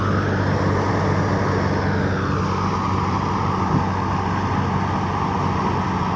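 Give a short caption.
Tractor-powered wheat thresher running: a steady low engine drone under the thresher's loud high hum.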